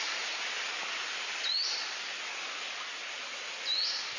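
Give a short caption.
Running stream.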